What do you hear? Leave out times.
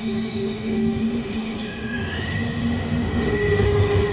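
Norfolk Southern intermodal freight train rolling past, its wheels squealing in several steady high tones over a continuous rumble.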